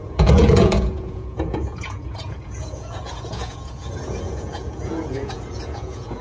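A hard object knocked or set down with a loud clunk about half a second in, ringing briefly, then a smaller knock and quiet handling and rustling.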